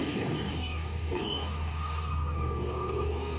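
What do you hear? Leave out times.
Cat 6060 hydraulic mining shovel's large diesel power unit running steadily.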